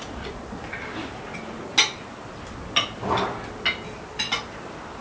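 Forks clinking against plates and bowls as people eat at a table: a handful of light, irregular clicks, the sharpest about two seconds in.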